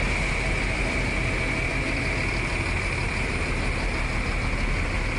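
Diesel engines of queued coach buses idling close by, a steady low rumble with a constant high whine on top.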